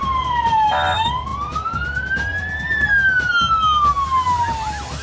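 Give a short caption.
Two or more emergency-vehicle sirens sounding together. They switch between a fast yelp and a slow rising-and-falling wail, over a low steady rumble.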